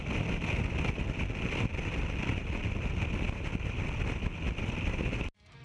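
Car driving fast on a highway, heard from a camera mounted on the outside of the car: dense engine and road noise mixed with wind rush. It cuts off abruptly near the end.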